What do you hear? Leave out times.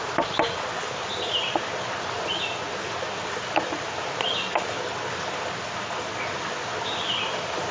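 Sharp wooden clacks of small spice bowls being handled on a wooden board.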